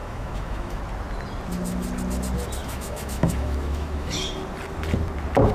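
Metal spring clamps being fitted onto small glued wooden blocks: a quick run of light ticks, a single click, then a sharp loud clack near the end as a clamp is let go onto the work. A low hum runs underneath.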